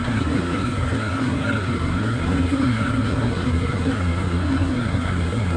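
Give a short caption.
V12 piston engine of a WWII fighter plane running steadily at cruise power, a constant drone with a steady hum, heard from inside the cockpit along with airflow noise.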